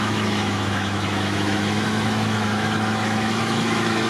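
Engine of an off-road vehicle running steadily at a low, even pitch, heard from inside its cab.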